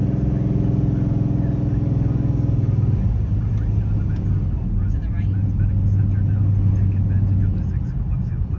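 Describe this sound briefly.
1970 Chevelle SS 454's big-block V8 running as the car drives, heard from inside the cabin.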